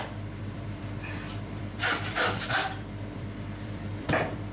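Butcher's knife cutting and scraping through pork as the neck is cut free from a half pig on a plastic cutting board: a few short rasping strokes about two seconds apart, over a steady low hum.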